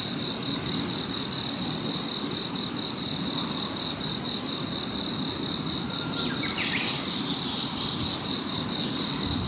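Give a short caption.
Insects trilling in a steady, fast-pulsing high buzz.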